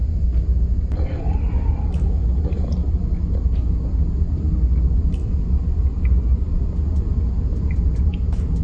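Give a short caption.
A steady low rumble, with a few faint clicks scattered through it.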